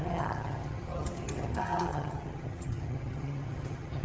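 Indistinct talk in a meeting room with scattered computer keyboard typing clicks, and one low thump about three seconds in.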